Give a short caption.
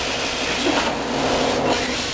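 Miller Spectrum 375 X-treme air plasma cutter on a CNC table cutting 0.040" aluminum sheet.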